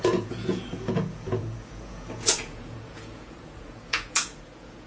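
A few light knocks and clicks of things being handled, then a single sharp click about halfway and two sharp clicks close together near the end, over a steady low hum.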